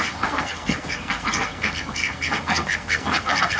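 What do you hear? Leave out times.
A flock of domestic ducks quacking, many short calls overlapping almost without a break, thinning briefly a couple of times.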